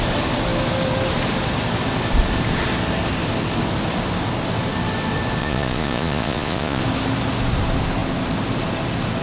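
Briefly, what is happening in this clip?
Steady rushing background noise.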